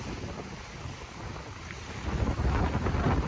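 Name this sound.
wind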